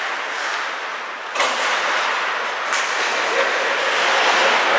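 Ice hockey play in an echoing indoor rink: a steady hiss of skate blades cutting the ice, growing suddenly louder about one and a half seconds in, with a sharp click near three seconds.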